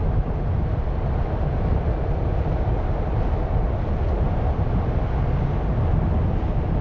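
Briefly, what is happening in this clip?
Steady rumble of a car driving on a rough, unsealed gravel road bed, heard from inside the car: tyre and engine noise, heaviest in the low end, with no breaks or distinct events.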